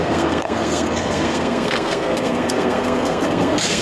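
A steady low mechanical drone with a few short clicks over it.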